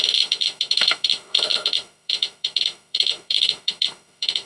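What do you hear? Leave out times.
Radiation Alert Inspector EXP+ Geiger counter clicking rapidly and irregularly, in random clusters with short gaps, as its pancake probe counts a rainwater swipe. The count rate is over 700 counts per minute, many times the usual background of about 34.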